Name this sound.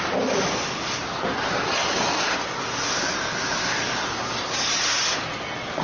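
hand plane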